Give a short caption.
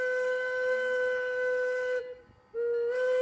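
Steam locomotive whistle blowing two long blasts, a short one and a final long blast, one steady tone with overtones. After it stops, the train is heard rolling past with the steady noise of its wheels on the rails.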